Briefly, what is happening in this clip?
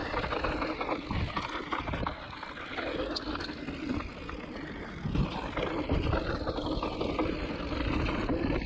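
Riding noise from a mountain bike on a trail: wind buffeting the microphone and tyres rolling and rattling over rough ground.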